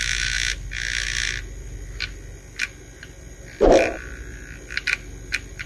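Loose deflection yoke on the neck of a Semp Toshiba 21-inch CRT TV's picture tube, buzzing and rattling against the tube as it is pressed by hand. There is a hiss for about the first second and a half and a croaking buzz that falls sharply in pitch about four seconds in, with a few faint ticks. The glue holding the yoke to the tube neck has dried out and let go, so the yoke vibrates.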